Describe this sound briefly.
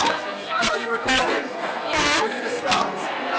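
Crowd chatter: many people talking over one another in a busy indoor room, with voices close to the microphone.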